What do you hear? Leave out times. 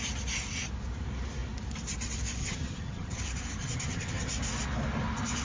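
Sharpie felt-tip marker writing on paper: a long run of short, quick scratchy strokes as words are written out, over a steady low hum.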